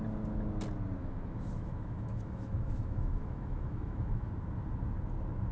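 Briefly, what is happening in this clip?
Inside the cabin, a 2022 Infiniti QX55's 2.0-litre variable-compression turbocharged four-cylinder pulls away under acceleration.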